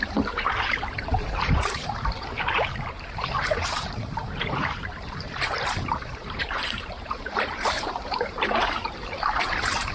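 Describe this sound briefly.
Kayak paddle strokes in water: a carbon paddle's blades dipping and splashing one stroke after another, with water dripping off them, and a few low thumps among the strokes.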